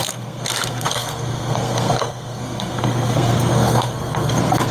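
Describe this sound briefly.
Rustling and crinkling of a soft wrapping sheet as hands unwrap a small device, over a steady low hum.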